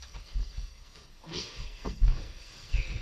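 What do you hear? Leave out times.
Two people wrestling at close range: strained grunts and short yells, with a few dull thumps of bodies hitting.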